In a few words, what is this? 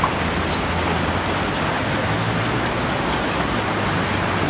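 rain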